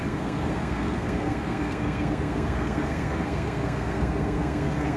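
Steady low hum and rumble of an MTR M-train at a station platform, with a constant low drone.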